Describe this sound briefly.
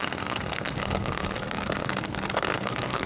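Light rain pattering steadily, a dense crackle of small drop hits.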